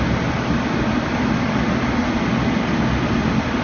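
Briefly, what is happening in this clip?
Fire engine's engine running steadily.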